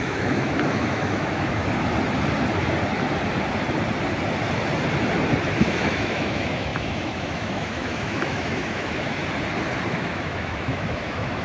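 Small ocean waves breaking and washing up over a flat sandy shore: a steady surf noise that swells and eases gently.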